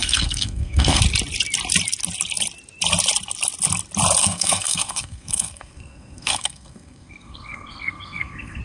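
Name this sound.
bird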